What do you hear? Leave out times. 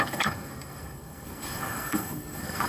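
Scattered metallic clicks and knocks from a sway bar link's bolt and hardware being worked into place by hand on a Jeep Cherokee XJ, in short irregular clusters with some rustling between them; no hammer blows.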